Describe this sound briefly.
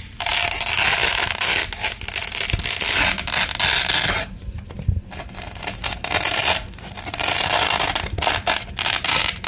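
Velcro (hook-and-loop) pads being ripped off a Velcro base.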